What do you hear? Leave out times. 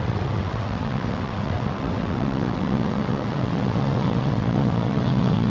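A motor vehicle engine running steadily nearby, a low hum that stays at an even pitch, with faint voices now and then.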